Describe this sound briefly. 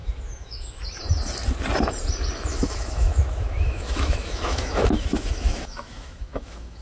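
Small birds chirping over and over, with a few sharp knocks or clinks.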